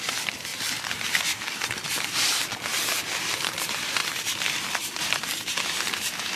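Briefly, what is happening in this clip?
A sleeping bag being stuffed and pressed down into its fabric stuff sack: irregular rustling and crinkling of fabric.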